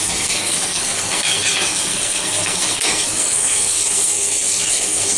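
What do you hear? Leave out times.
Pot of instant noodles boiling on a gas stove, giving a steady bubbling hiss.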